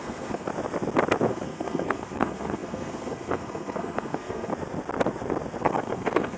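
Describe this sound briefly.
Storm wind buffeting the microphone in irregular gusts, over the rushing noise of heavy seas breaking around an offshore platform.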